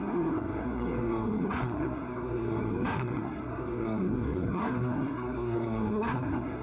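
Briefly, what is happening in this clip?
Dodge Charger Scat Pack's 392 HEMI V8 through a full catback exhaust, revved from idle in about eight quick throttle blips.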